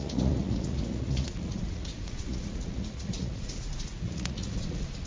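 Steady rain falling, with a low rumble of thunder underneath and many small clicks, from an old recording played back off a vinyl LP.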